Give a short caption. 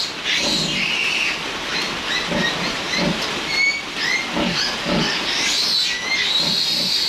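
Newborn piglets squealing shrilly and repeatedly while they are picked up and handled.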